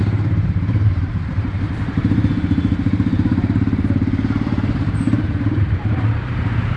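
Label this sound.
vehicle engine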